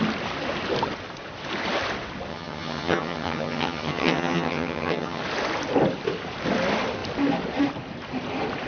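Wind buffeting the microphone, with irregular knocks and rustles of people moving about and climbing into a small aluminum boat; the boat's engine is not running.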